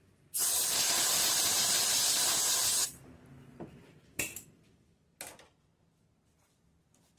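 A compressed-air blow gun blasts a steady, loud hiss for about two and a half seconds, blowing out a freshly tapped screw hole. Two short puffs follow about a second apart.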